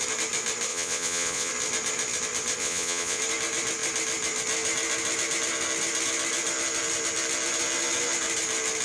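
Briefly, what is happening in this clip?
1000cc Arctic Cat engine in a hill-climb motorcycle running on a test run with a mercury-filled balancer fitted to its crankshaft to cure severe vibration.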